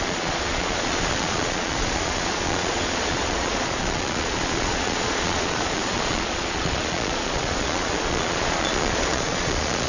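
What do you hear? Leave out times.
Rushing whitewater of a mountain river over boulders, a loud, steady roar heard from a suspension footbridge above it.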